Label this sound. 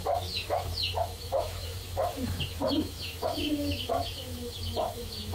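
chicken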